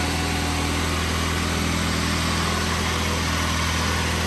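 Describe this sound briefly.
Sears SS16 garden tractor engine running steadily.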